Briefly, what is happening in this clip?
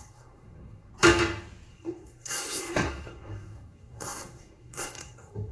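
Scattered clicks, knocks and rustles of gloved hands handling a motorcycle's plastic body panels, wiring connectors and tools.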